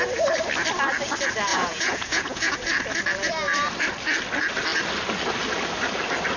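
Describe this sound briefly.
A flock of ducks and other waterbirds calling, many short quacks overlapping without a break.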